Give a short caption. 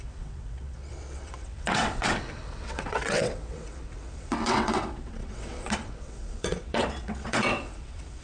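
Plates clattering and knocking as they are taken out and set down, stacked onto a metal serving platter on a wooden table: a dozen or so separate knocks.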